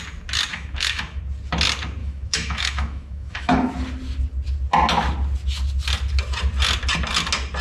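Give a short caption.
Hand ratchet clicking in quick runs as connecting rod cap bolts on a Minneapolis Moline U302 engine are tightened, with a few short pauses between runs. A steady low hum lies underneath.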